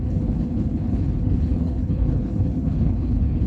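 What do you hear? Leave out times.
Cabin noise inside an Airbus A320neo on approach: the steady rumble of its CFM LEAP-1A turbofan engines and the airflow past the fuselage, with a steady low hum running through it.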